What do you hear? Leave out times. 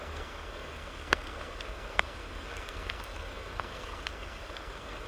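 Rain falling.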